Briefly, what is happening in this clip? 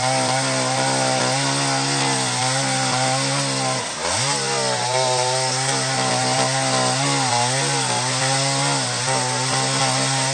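Two-stroke chainsaw running at high throttle while cutting into a coconut palm trunk.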